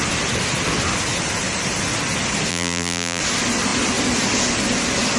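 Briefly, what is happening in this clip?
Severe storm: torrential rain and strong wind making a dense, steady rush.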